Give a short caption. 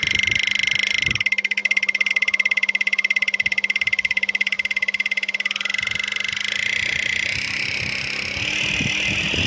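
Homemade electric lawn mower's motor spinning a 3D-printed trimmer head with nylon line: a steady high whine over a low hum.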